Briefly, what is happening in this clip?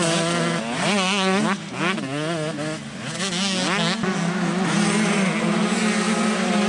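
125cc two-stroke motocross bike engines racing at wide-open throttle, revving up and down as riders shift and accelerate, with several bikes' engine notes overlapping.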